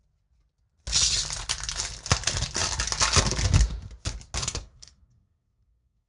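A Magic: The Gathering booster pack's foil wrapper being torn open and crinkled by hand, lasting about three seconds from just under a second in, followed by two short rustles before it stops.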